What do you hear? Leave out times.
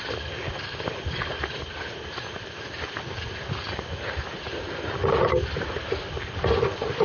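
People walking over grass at night: scattered, irregular footfalls and handling knocks.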